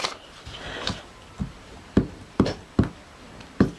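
Hands handling scraps of paper on a tabletop: paper rustling, with several short, light knocks as pieces are picked up and set down.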